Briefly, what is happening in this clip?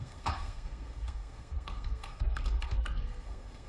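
Irregular clicks and taps of typing on a computer keyboard.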